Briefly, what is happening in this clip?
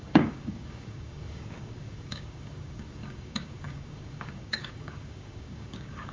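Metal teaspoon clinking against a small ceramic bowl and scraping through white powder as it is scooped out.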